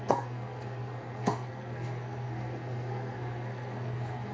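A steady low hum, like an appliance or fan running, with two short clicks in the first second and a half.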